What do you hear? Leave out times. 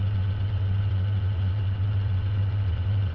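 Four-cylinder Kubota V1505 diesel engine of a ride-on trencher running steadily.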